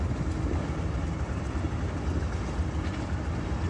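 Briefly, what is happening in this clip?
Pakistan Railways diesel locomotive passing close with its engine running in a deep, steady rumble.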